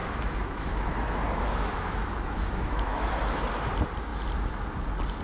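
Road traffic passing close by: car tyre and engine noise swelling as each vehicle goes past, near the start and again near the end, over a steady low rumble.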